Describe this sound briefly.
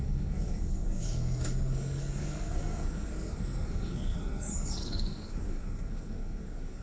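Car engine and road rumble heard from inside the cabin while driving, the engine note rising and falling several times as the car speeds up and changes gear.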